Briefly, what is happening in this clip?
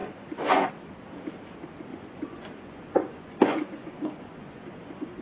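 Stainless steel bench scraper cutting bread dough on a wooden board, with scraping, knocking and handling noises as the pieces are weighed out.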